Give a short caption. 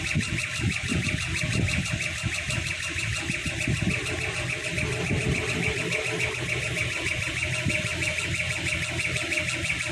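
A 1610 CO2 laser cutting machine at work on MDF: the laser head's stepper-driven gantry stuttering through quick engraving moves over a steady hiss and hum.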